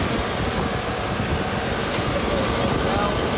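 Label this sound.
machinery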